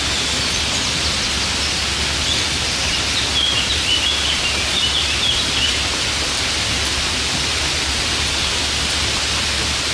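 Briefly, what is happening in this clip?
Steady hiss of rain falling.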